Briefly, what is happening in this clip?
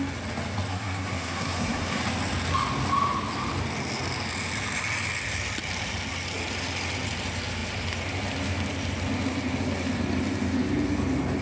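Model train running on a miniature railway layout: a steady hum from the running locomotive with wheel and rail noise.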